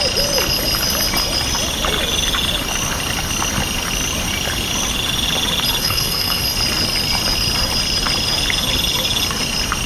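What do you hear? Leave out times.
Night insects chirping.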